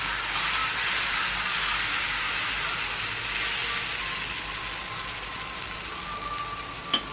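Tuvar dal dosa batter sizzling on a hot dosa griddle as it is ladled on and spread in circles, a steady hiss that grows louder about half a second in. One short tap near the end.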